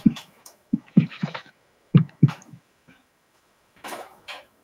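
A man's stifled laughter: short, muffled bursts forced out through a closed mouth and nose, in three quick clusters over the first couple of seconds, then a few faint breaths near the end.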